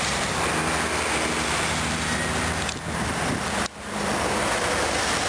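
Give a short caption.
Steady noise of busy highway traffic, cars and heavy trucks passing.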